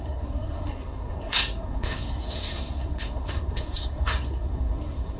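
Handling noises on a workbench: a sharp knock about one and a half seconds in, a second of rustling, then a few light clicks, over a faint steady hum.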